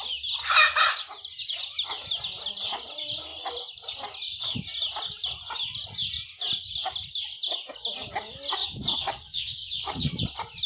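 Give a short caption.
A flock of young chickens clucking and chirping, a dense run of quick high chirps going on the whole time.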